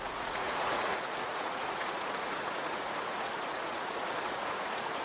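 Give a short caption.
Large seated audience applauding: dense, steady clapping from hundreds of hands that starts suddenly and keeps up without a break.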